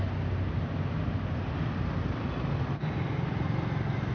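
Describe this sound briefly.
Busy city street traffic: motorbike and car engines running close by in a steady din.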